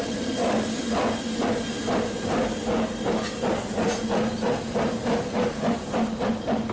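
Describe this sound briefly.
Fairlie steam locomotive pulling away from the platform, its exhaust chuffing in a quickening beat over a steady low tone.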